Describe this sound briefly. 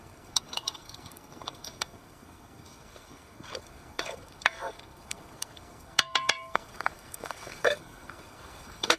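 Wooden spatula stirring meat and onions in a cast-iron cauldron.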